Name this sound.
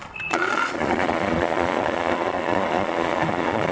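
outboard engine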